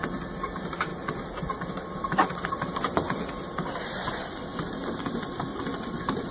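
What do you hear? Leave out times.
Treadmill running steadily at about 1.5 mph, its motor and belt giving a steady mechanical hum, with light irregular ticks from a dog's paws stepping on the moving belt.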